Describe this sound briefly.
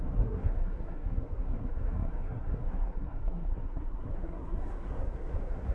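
Steady low rumble of a vehicle driving through city traffic.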